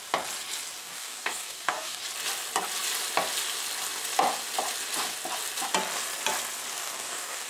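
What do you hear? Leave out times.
Crumbled sausage and garlic sizzling steadily in hot oil in a frying pan, while a wooden spoon stirs them.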